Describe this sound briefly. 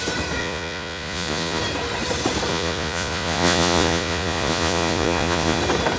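Covered hopper cars of a freight train rolling past at speed: a continuous rumble with regular clicks of the wheels over the rail joints, and thin steady ringing tones above it.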